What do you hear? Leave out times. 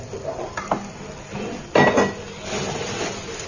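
Utility sandwich grill toaster being shut: sharp plastic clacks of its lid and handle closing and latching.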